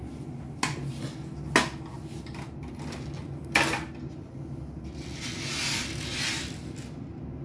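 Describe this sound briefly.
Hard plastic and metal printer parts of an HP LaserJet Pro M501 being handled by hand.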